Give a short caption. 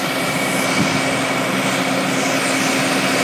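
Farm tractor engine running steadily with a droning hum that grows gradually louder.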